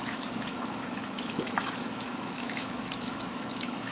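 Water running steadily from a garden hose, a soft even gush with faint scattered splashing ticks.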